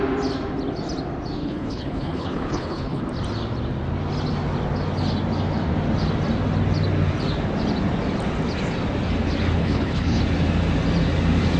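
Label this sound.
steam locomotive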